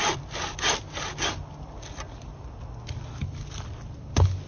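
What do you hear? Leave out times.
Homemade frame bucksaw cutting through a log.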